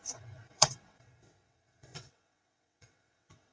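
A few sharp clicks, the loudest about half a second in and another a second later, followed by a few faint ticks.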